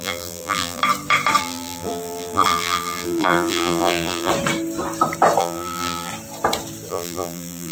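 Wooden spatula scraping and knocking against a small metal frying pan as an omelette is folded over, in scattered short scrapes and light knocks, with low sizzling of the egg over the gas flame.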